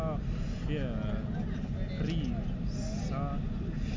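Steady low rumble of an airliner cabin on the ground, with voices talking in the background.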